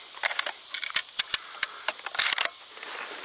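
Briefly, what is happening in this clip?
A rifle bolt being pulled and worked after a blown primer.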